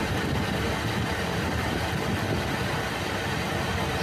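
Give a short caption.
Metal lathe running steadily.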